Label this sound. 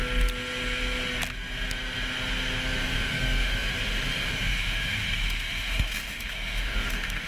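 snowmobile engine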